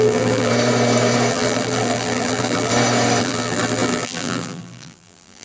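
Small metal lathe running with a steady motor hum while taking a light spring pass on a single-point-cut brass thread. A click about four seconds in, then the lathe winds down and stops.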